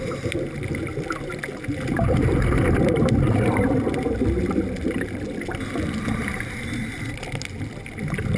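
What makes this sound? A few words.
scuba bubbles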